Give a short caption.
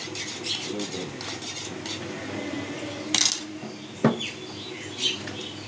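Scattered sharp knocks and metallic clinks from a butcher's cleaver and knife on a wooden chopping block.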